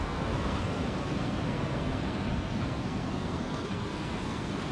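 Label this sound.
ocean waves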